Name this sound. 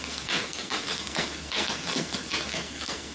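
cat paws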